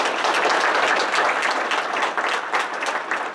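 Audience applauding, starting abruptly and easing off slightly near the end.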